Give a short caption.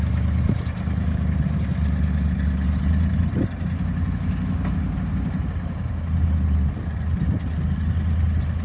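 A 1979 Chevy C70 grain truck's engine idling steadily, a low, even rumble.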